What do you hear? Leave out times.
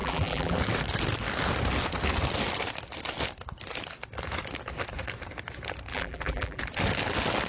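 Clear plastic bag crinkling and rustling as it is pulled off an e-bike motor by hand, on and off with short pauses.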